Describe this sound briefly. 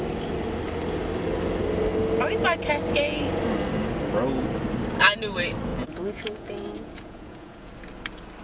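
Engine and road noise heard from inside a moving Scion car: a steady low rumble.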